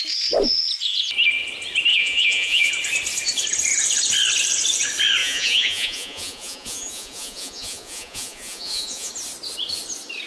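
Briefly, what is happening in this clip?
Small birds chirping and twittering, with soft brushing and scraping of sand inside a small painted basin.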